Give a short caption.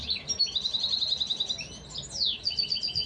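European goldfinches twittering: runs of rapid, high chirps and buzzy trills in phrases with short pauses between them.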